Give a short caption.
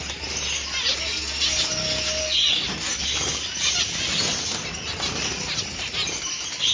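A cage full of zebra finches: many wings flapping as the birds flutter about, with a steady chatter of short, high chirping calls throughout.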